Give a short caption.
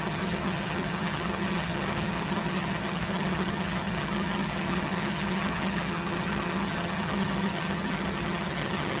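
Car engine idling.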